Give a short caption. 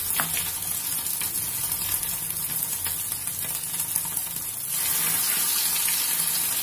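Egg-dipped rice and vegetable cutlets sizzling as they shallow-fry in hot oil in a frying pan.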